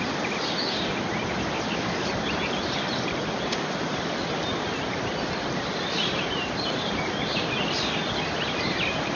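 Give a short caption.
Steady rushing of a river in flood.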